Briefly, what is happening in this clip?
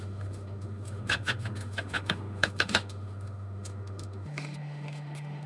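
Metal fork and tongs scraping, scratching and tapping against a plastic cutting board as boiled chicken breast is pulled apart into shreds: a run of irregular small clicks and scrapes over a steady low hum.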